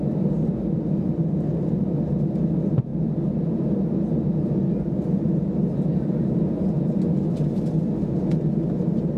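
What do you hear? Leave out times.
Steady low rumble of an Airbus A320's engines idling, heard from inside the passenger cabin.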